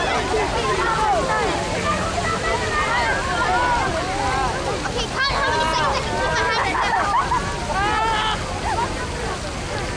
Londres, Royaume-Uni - Fontaine
Near the fountain, Zoom H6